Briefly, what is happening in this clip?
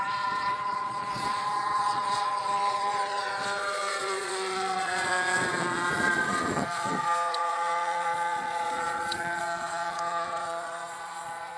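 Small engine of a radio-controlled model Hawk jet in flight, a steady high-pitched buzz with many overtones.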